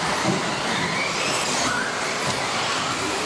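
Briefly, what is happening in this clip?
Several electric off-road RC buggies racing on a carpet track: overlapping motor whines rising and falling in pitch as they accelerate and brake, over a steady hiss of tyres and drivetrains.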